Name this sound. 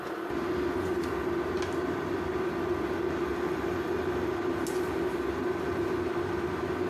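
stove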